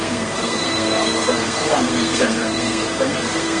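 Steady, loud whirring of a motor-driven fan or blower, with a fixed hum, and a man's voice half-buried beneath it.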